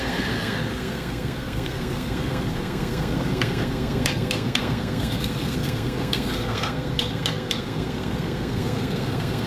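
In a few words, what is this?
wok frying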